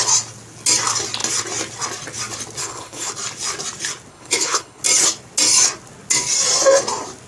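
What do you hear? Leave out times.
Metal spatula stirring and scraping coconut paste and ground masala around a metal wok (kadhai) while it fries with a light sizzle.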